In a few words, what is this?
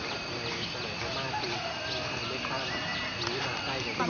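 outdoor ambience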